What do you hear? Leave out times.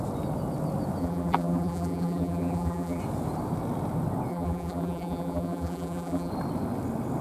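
Low steady rumble of locomotives in a rail freight yard.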